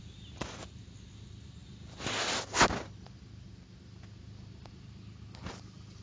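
Outdoor background with a steady low hum, a couple of faint clicks, and a short burst of noise about two and a half seconds in that is the loudest sound.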